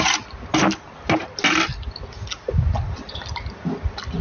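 Wet mouth sounds of someone eating rice noodles in a thick curry sauce: a few short, sharp smacks and slurps in the first two seconds, then softer chewing, with another loud smack near the end.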